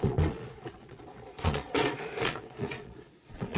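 Metal cover of a Sony TC-S1 cassette deck being worked loose and slid back off the chassis: scraping and rubbing broken by several sharp knocks.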